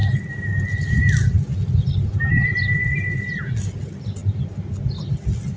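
A person whistling two long, steady notes, each about a second long and ending with a quick drop in pitch, as a recall call for free-flying lovebirds. Faint short chirps of the birds sound in between.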